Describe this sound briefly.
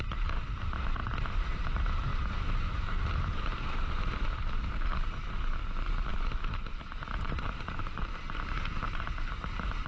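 Mountain bike ridden over a rough dirt trail, heard from a camera on the rider or bike: continuous tyre noise and rattling with dense clicks, over low wind rumble on the microphone.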